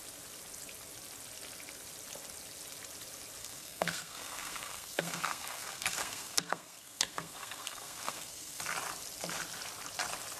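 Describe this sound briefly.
Peanuts and garlic cloves frying in oil in a pan with a steady sizzle.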